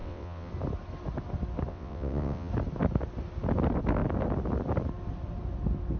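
Strong wind buffeting the microphone in irregular gusts over rough, churning sea, with a faint steady engine hum underneath.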